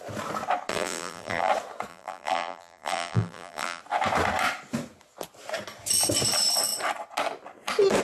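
Small wooden fish pieces clacking and knocking as they are set and pressed into a wooden fishing-game board, in a string of sharp clicks. About six seconds in, a shrill squeak lasts about a second.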